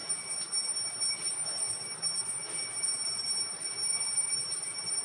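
A steady high-pitched whine made of several constant tones, over an even background hiss.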